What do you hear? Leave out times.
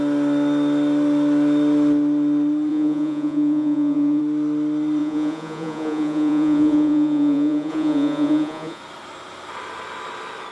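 Hoover Tempo upright vacuum cleaner switched on, its motor running with a loud, steady whine whose pitch shifts a few times as it is pushed over a rug.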